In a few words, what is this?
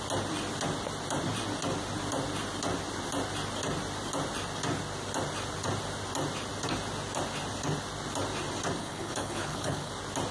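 pendulum clock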